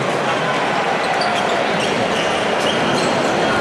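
Steady crowd noise in an indoor basketball arena, with a basketball bouncing on the court and a few short high squeaks.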